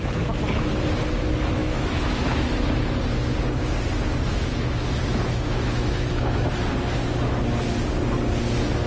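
Aluminium boat under way at speed: the engine runs steadily under a rush of water along the hull, with wind buffeting the microphone.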